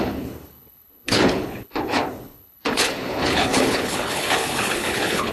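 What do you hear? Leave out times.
Metal clanking and scraping as a Cub Cadet Lo Boy 154 garden tractor is brought off a trailer onto steel loading ramps. It comes in a few short bursts of knocks and scrapes.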